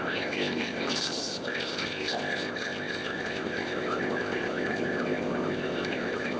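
Surf breaking on the beach and wind buffeting the microphone, a loud, steady rushing noise.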